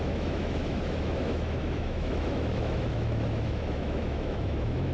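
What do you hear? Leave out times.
Heavy wind rush on the microphone of a moving motorcycle, with the steady drone of a 2005 Suzuki SV650's V-twin engine underneath. The engine's pitch shifts slightly a few times along the way.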